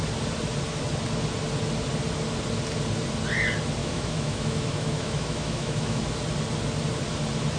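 Steady low room hum with no speech, and one faint, short high chirp about three and a half seconds in.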